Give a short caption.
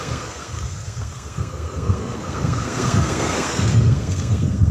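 Small sea waves washing onto a beach.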